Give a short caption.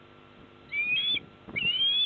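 Osprey at the nest calling, a run of short whistled notes, each rising in pitch, given in several bouts of two to five.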